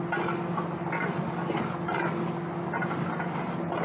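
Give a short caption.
Wooden spoon stirring chickpeas in a stainless steel pot, with scattered knocks and clinks against the pot.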